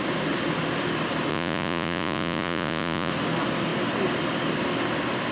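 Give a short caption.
A steady mechanical hum with a hiss over it.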